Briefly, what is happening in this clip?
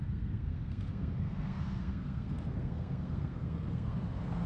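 Airliner's engines running loud and steady, with a held low hum.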